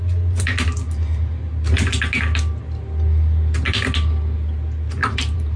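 Metal ice ball press being handled as an ice sphere is set in it: its parts click and clink in four short clusters over a steady low hum.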